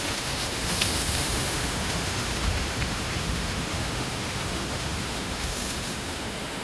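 Gusting wind with dry autumn leaves rustling and skittering across an asphalt road. The gust eases and the sound grows gradually quieter.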